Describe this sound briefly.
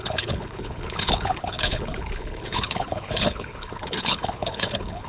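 Cast-iron hand water pump being worked by its long handle.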